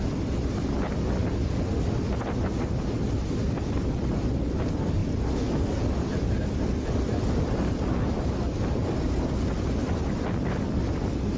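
JR West Miyajima ferry under way at cruising speed: a steady low hum from the boat with wind buffeting the microphone and water rushing past the hull.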